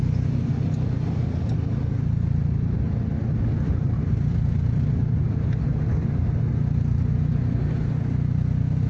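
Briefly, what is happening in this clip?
Suzuki Alto engine, converted from fuel injection to a carburettor and distributor CDI ignition, pulling the car along the road, heard from inside the cabin with road noise.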